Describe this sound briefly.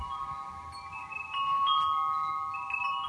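Wind chimes ringing.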